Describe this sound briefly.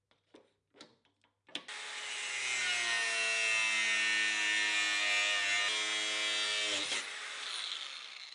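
Angle grinder cutting through a steel chain sprocket held in a vise, in three bouts: each a loud, steady, ringing whine that dips in pitch as the disc bites into the steel, the first spinning down slowly afterwards. Clanks and knocks of the steel sprockets being handled come before and between the cuts.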